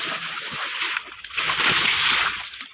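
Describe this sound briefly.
Water sloshing and splashing as people wade through a shallow pond thick with water hyacinth, in uneven surges.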